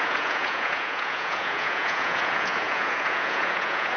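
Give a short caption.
Audience applauding: a long, steady round of clapping from many hands.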